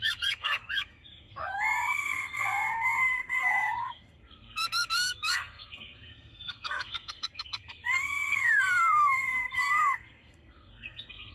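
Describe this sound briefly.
Black-throated laughingthrush singing.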